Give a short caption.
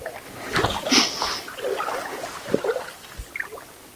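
Handling noise from a spinning rod and reel: rustling.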